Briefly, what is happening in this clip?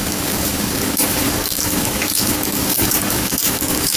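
Pliers tearing open the zinc can of a zinc-carbon cell.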